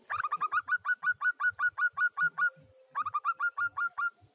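Zebra dove (perkutut) calling: two bursts of rapid staccato notes, about six a second, the first lasting over two seconds and the second about a second.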